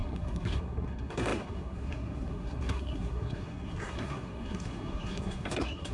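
Ducati Monster 821's L-twin engine running at low speed as the motorcycle rolls slowly, with two sharp knocks, about one and a half seconds in and again near the end.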